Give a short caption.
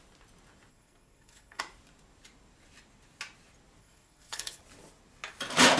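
Dishes and cutlery clinking: scattered light clicks.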